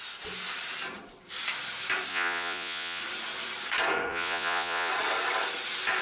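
Steady rasping scrape of a cleaning rod working inside a boiler's fire tubes, clearing soot and scale. It comes in long stretches, broken briefly about a second in and again about three and a half seconds in.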